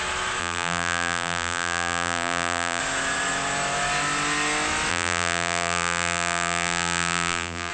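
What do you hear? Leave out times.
1972 Datsun 240Z C Production race car's straight-six engine at racing speed, heard from inside the cockpit. Its pitch climbs steadily in each gear and drops sharply at upshifts.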